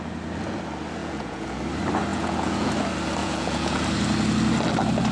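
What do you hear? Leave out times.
2019 Mercedes-Benz G-Class creeping over a rocky off-road track: the engine runs low and steady while the tyres crunch over loose gravel and stones, growing louder.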